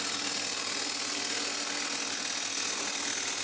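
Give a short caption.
Bowl gouge, freshly sharpened on a CBN wheel, taking a continuous shear cut on the outside of a wooden bowl spinning on a wood lathe. A steady hiss of shavings peeling off runs over the lathe's steady hum, and the clean, even cut shows a sharp edge.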